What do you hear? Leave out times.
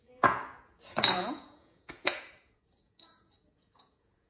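Clinks and knocks of glass spice jars, a small bowl and a spoon being handled against the pans and the countertop while spices are added.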